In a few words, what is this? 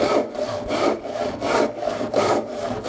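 handsaw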